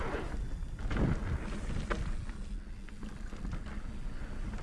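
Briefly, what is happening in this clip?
Mountain bike riding fast down a dirt flow trail: wind buffeting the microphone over the rumble of knobby tyres, with scattered knocks and rattles as the bike hits bumps.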